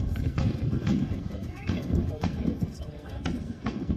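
Aerial fireworks shells bursting overhead: a run of about seven sharp bangs over four seconds, over a continuous low rumble.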